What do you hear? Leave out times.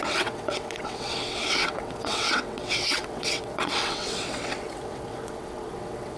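Plastic spoon scraping out the inside of a plastic yogurt cup: sharp taps of the spoon against the cup mixed with short scraping strokes.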